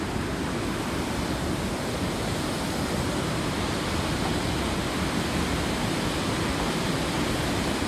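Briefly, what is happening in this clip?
Steady rushing of river rapids, a continuous even wash of water noise.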